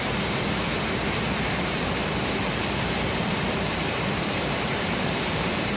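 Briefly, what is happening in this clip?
A heavy stream of treated wastewater gushing from a pipe outlet and splashing onto a metal grating, a steady, unbroken rush.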